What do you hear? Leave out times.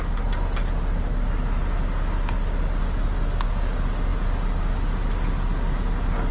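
Diesel truck engine idling steadily, with scattered faint clicks of metal hitch parts being handled.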